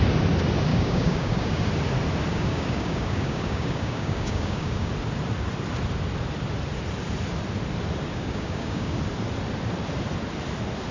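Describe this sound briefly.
Ocean surf breaking on a rocky shore, with wind on the microphone: a steady rushing hiss and low rumble.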